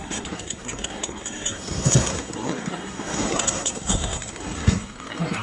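Snow crunching and knocking close to the microphone in an uneven run, with a louder knock about two seconds in.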